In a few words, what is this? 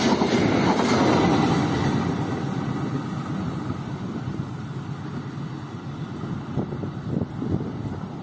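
passenger train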